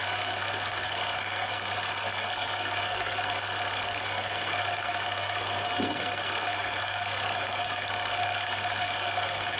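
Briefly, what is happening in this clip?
Steady whirring of a running Super 8 film mechanism.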